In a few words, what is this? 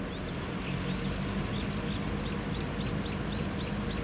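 diesel locomotive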